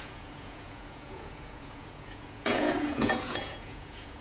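A steel spoon knocks against a metal pot of semolina halwa once, about two-thirds of the way in, with a short second clatter just after it. Under it runs a faint, steady low hum.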